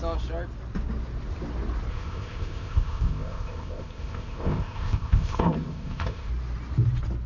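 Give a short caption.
Steady low hum of the fishing boat's engine running, with indistinct voices of people on deck coming and going over it.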